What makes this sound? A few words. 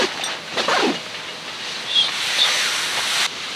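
zipper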